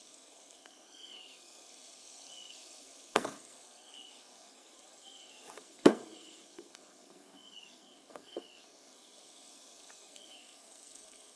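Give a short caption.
A steel hydraulic cylinder piston being handled and set down on a steel workbench.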